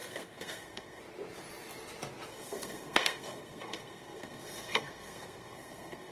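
Cable handling and fumbling at a fanless mini computer while a USB plug is pushed into one of its ports, with a sharp click or knock about three seconds in and a smaller one near five seconds, over a steady low hum.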